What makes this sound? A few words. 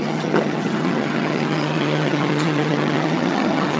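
hum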